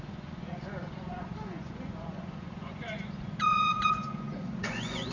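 Heavy machine's engine idling steadily under faint voices. About three and a half seconds in, a horn beeps loudly twice, a long beep then a short one. In the last second a warbling high tone comes in.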